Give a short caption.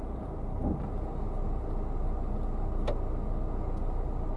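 Steady engine and road noise of a car driving slowly, heard from inside its cabin.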